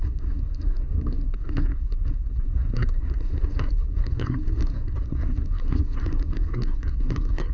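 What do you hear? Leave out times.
Chevy Colorado ZR2 pickup driving a gravel road, heard from inside the cab: a loud, steady low rumble of tyres and running gear, with constant small clicks and rattles.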